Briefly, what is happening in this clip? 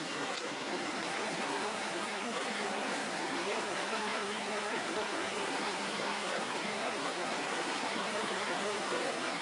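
Shallow stream flowing, a steady rush of water.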